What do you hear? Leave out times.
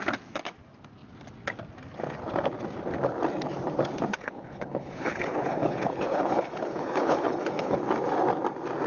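Skateboard wheels rolling on a concrete sidewalk, with scattered sharp clacks and knocks from the board.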